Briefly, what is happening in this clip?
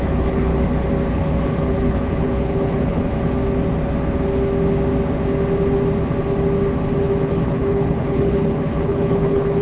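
Interior of a 1985 Mercedes-Benz O405 city bus while driving: the engine and drivetrain run steadily with a deep rumble and a whine that slowly rises in pitch.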